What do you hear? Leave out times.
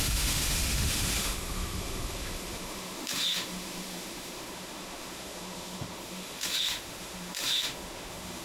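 Outdoor ambience.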